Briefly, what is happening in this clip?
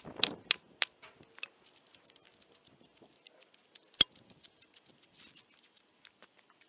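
Broken concrete chunks clicking and knocking together as a gloved hand pulls them out of a freshly cored hole in a concrete curb.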